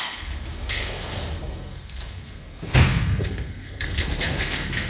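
Sliding wardrobe door rolled along its track by hand, a low rumble with a few knocks. About three seconds in it meets the end of the track with a loud thump, then rumbles along again.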